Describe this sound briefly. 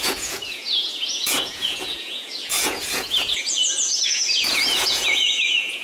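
Birds chirping and singing in repeated quick phrases, with short scraping sounds now and then from a small tool digging into sand.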